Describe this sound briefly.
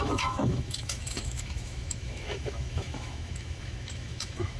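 Metal hand tools and brake parts clinking as a socket and caliper hardware are handled.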